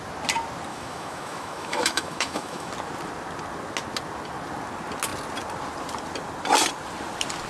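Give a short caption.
Sharp metallic clicks and clinks of a hurricane lantern being handled as it is lit, in small irregular clusters.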